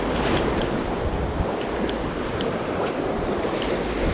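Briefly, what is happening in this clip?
Sea waves breaking and washing over shore rocks, a steady surf noise, with wind buffeting the microphone. A few faint short ticks sound through it.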